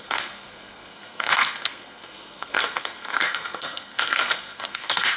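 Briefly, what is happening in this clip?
Wax crayons clicking and clattering against each other and a clear plastic tub as a small child's hand rummages through them.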